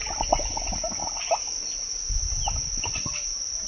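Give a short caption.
A steady high-pitched insect chorus drones without a break, over the rustle and footfalls of someone walking through leafy vegetation.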